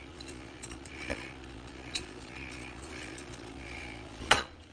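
Kitchen knife cutting through a chub mackerel along its backbone on a cutting board, with soft scraping strokes. A small click comes about a second in, and a sharp knock near the end is the loudest sound, over a steady low hum.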